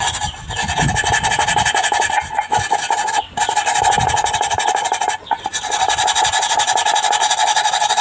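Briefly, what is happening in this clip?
Electric rotary wire brush running with a steady motor whine as it scrubs rust off a steel stove part.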